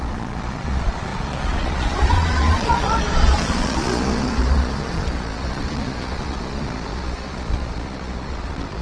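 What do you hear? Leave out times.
Road traffic on a town street: cars passing.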